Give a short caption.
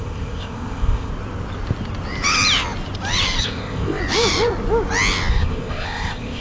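Coastal salt-marsh birds calling over a low steady rumble.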